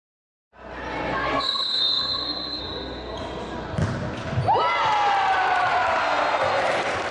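A referee's whistle blows a steady note for about two seconds. The ball is struck in a futsal penalty kick, and then players and spectators shout and cheer as the penalty is scored.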